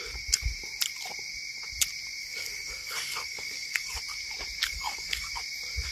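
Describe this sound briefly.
Steady, faint chorus of night insects at two pitches, like crickets, with irregular soft clicks and smacks of someone chewing and picking at food with his hand close by.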